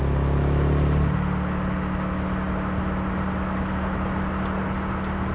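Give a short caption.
Audi RS5's 4.2-litre V8 engine.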